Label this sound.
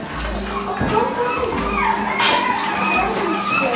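puppy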